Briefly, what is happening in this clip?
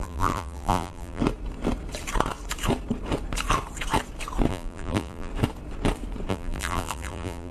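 Chunks of hard ice being bitten and chewed.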